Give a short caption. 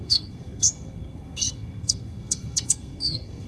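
Male sunbird (kolibri ninja) singing: a long, rapid run of short, high, sharp chirps and twitters, with a steady low hum underneath.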